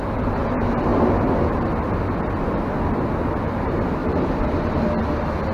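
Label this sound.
road traffic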